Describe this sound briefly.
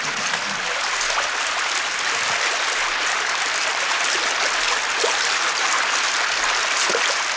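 Thunderstorm.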